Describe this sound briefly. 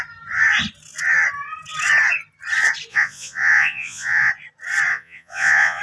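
Chicken calling.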